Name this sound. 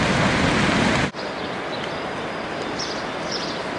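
outdoor noise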